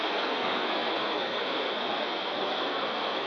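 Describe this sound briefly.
Steady rushing of whitewater rapids on a brown, high-running river.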